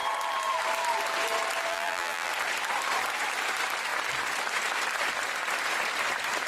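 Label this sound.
audience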